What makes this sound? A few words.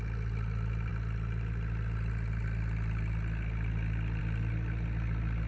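tractor engine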